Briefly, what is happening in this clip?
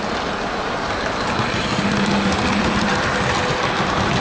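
Hornby OO-gauge Inter-City HST model train running along the layout's track: a steady rumble of wheels on rail with sharp clicks over the rail joints. It grows louder as the train comes close, fades away.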